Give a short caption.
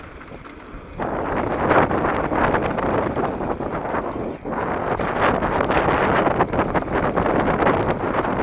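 Wind buffeting the camera microphone while a mountain bike rolls fast down a dirt trail: tyre roar with frequent knocks and rattles over bumps.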